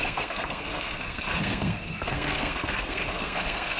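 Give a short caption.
Mountain bike descending a dirt forest singletrack: steady tyre and rushing noise with frequent rattles and knocks as the bike runs over roots and bumps.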